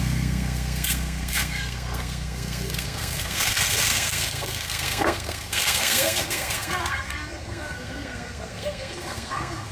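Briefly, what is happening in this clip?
Hard plastic motorbike body panel being handled.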